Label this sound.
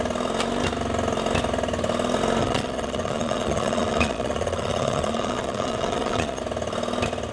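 outboard motor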